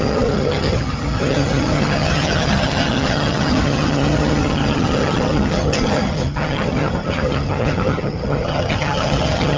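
Manitou Terex backhoe loader's diesel engine running steadily as the machine works its front loader bucket at a heap of soil and stones, with a few sharp knocks about six seconds in.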